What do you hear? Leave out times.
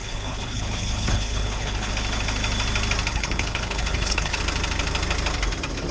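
Isuzu turbodiesel engine running steadily and noisily.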